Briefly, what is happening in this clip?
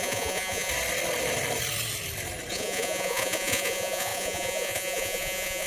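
Angle grinder grinding the steel top of a truck fifth wheel plate, throwing sparks.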